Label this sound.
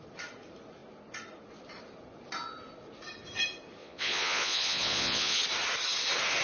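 power tool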